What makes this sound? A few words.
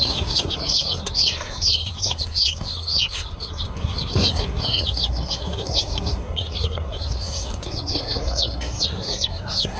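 chicks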